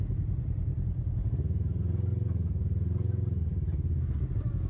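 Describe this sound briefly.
Off-road vehicle engine running close by at low revs, a steady low note.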